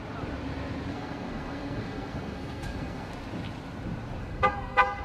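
Steady street traffic rumble, then two short car-horn toots in quick succession near the end.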